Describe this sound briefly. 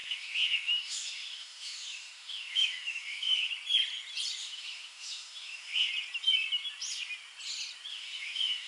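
Small birds chirping.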